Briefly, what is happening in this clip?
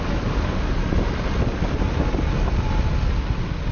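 Toyota Tacoma pickup driving slowly on a dirt road: a steady low rumble of engine and tyres.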